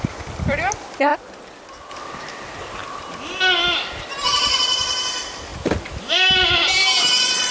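A calf bawling in three long, drawn-out calls from about three and a half seconds in, with a short thump between the second and third.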